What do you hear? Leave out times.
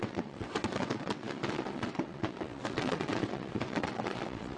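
Aerial fireworks shells bursting in quick, overlapping booms and crackles that never let up.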